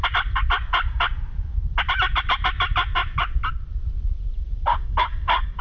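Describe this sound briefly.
Turkey yelping.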